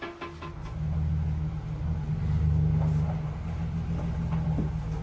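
A car engine runs with a steady low hum that sets in about half a second in, after a quick run of clicks.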